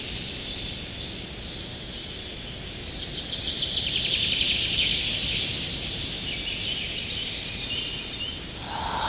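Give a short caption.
Outdoor nature ambience.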